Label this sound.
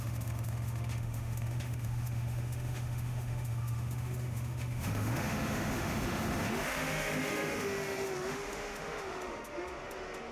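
race car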